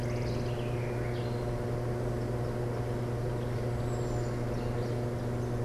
Estonia oil shale mine ventilation intake
soundwalk around the building that houses the machines blowing in fresh air into the oil shale mine 70 metres under ground
Ida-Virumaa, Estonia, July 2010